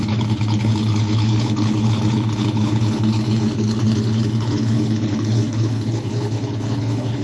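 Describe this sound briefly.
Chevrolet Silverado pickup's engine running steadily at low revs, a low, even drone that holds the same pitch throughout.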